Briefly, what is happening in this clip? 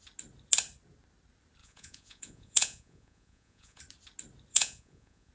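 Balisong (butterfly knife) flipped through the Y2K rollover again and again.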